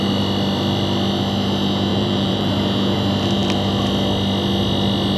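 Steady electrical hum with a thin high whine above it, unchanging throughout; a faint click about three and a half seconds in.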